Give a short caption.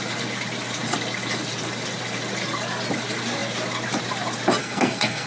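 Steady rush of water running from a kitchen tap.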